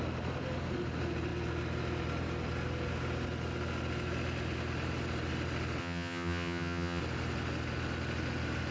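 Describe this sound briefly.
John Deere 250 skid steer's diesel engine running steadily while the machine drives and works its loader bucket.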